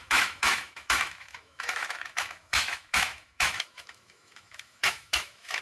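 Hand-held stone striking crab legs on a metal plate, cracking the shells: about a dozen sharp knocks at uneven intervals, with a short pause a little past the middle.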